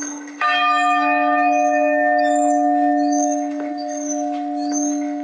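Church bells ringing in the belfry. A loud bell strike about half a second in sets off a long ringing decay over a steady low hum from the bells.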